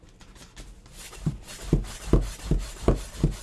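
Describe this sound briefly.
Soba-kiri knife chopping folded hand-made buckwheat soba dough on a wooden cutting board.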